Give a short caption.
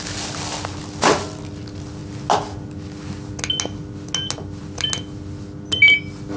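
Coffee vending machine: a few clicks and short button beeps.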